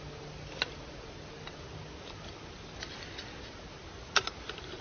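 Light metallic clicks and taps from the parts of an aluminium coffee percolator being fitted together: spreader plate onto the stem, then the lid. There are a few scattered clicks, with louder ones close together near the end as the lid goes on.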